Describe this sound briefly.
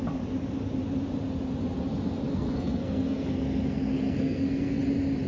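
Hyundai crawler excavator's diesel engine running steadily under digging load.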